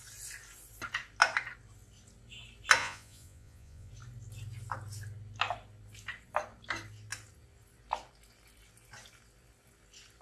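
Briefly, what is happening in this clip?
A spatula stirring chicken pieces in boiling coconut milk in a saucepan, knocking irregularly against the pot.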